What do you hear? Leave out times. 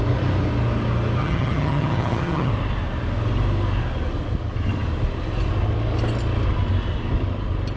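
Motorcycle engine running at low speed as the bike pulls away and rides out onto the street, a steady low engine note throughout.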